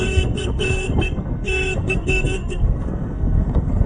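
Motorcycle horn beeped in a rapid string of short toots, two quick bursts of about four beeps each in the first three seconds. Underneath are wind rush on the microphone and engine rumble from the moving bike.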